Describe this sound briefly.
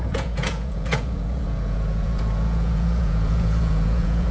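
An excavator's diesel engine running steadily.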